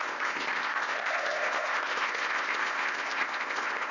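Audience applauding: a dense, steady patter of many hands clapping in a theatre.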